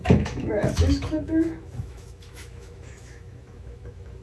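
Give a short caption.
Light clicks and knocks of hair clippers and small tools being picked up and handled at a barber station.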